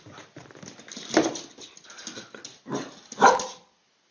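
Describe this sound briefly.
A dog reacting to a lemon slice held out to it.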